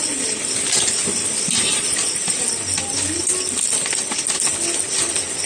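Dough rotis deep-frying in oil in an iron karahi: a steady sizzle, with a few sharp clinks and scrapes of the slotted ladle against the pan, the loudest about a half and one and a half seconds in.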